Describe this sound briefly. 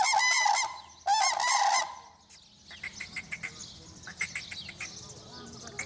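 Two cranes calling together with bills raised, a loud run of repeated trumpeting calls, the crane pair's unison call.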